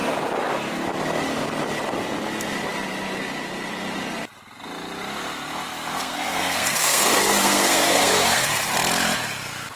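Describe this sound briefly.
Off-road vehicle engine running under way, its pitch rising and falling with the throttle.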